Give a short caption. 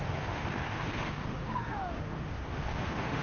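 Sea waves breaking and washing on a shore.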